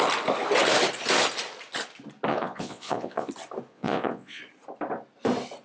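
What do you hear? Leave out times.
Hands handling Lego bricks and plastic parts bags.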